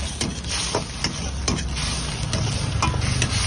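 A steel ladle scraping and clanking against an iron wok as chicken, onions and chillies are stir-fried in sizzling oil. The clanks come irregularly, about every half second, over a steady hiss and a low rumble underneath.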